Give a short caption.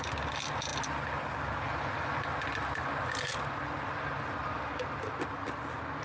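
Steady background hum with scattered sharp clicks and small rattling taps from handling objects up close.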